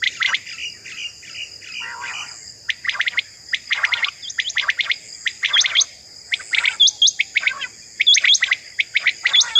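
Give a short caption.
Quail calling over and over, many short sharp notes in quick groups, with a steady high-pitched insect drone behind them.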